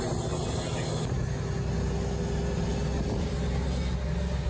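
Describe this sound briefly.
Vehicle engine running with road noise, heard from inside the cab while driving.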